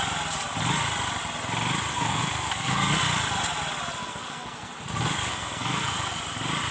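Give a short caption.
Motorcycle engine running in first gear, its loudness swelling and easing again and again.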